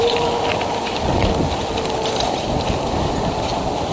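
Scattered small clicks and a few soft knocks, with some rustling, as a climber shifts about among eagle-nest sticks and climbing gear.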